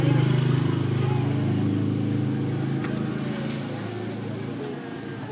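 Low engine hum of a motor vehicle, loudest just after the start and slowly fading over the following seconds as it passes. Faint rustling and light ticks of clothes being handled sit over it.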